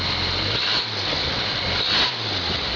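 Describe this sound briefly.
Freshly rebuilt Hudson 308 Twin H-Power flathead straight-six running smoothly on an engine test stand through a heat cycle.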